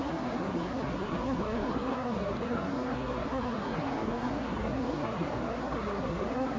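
Steady mechanical hum from a standing Amtrak Northeast Regional passenger train at the platform, with an even low drone and a faint steady tone that does not change.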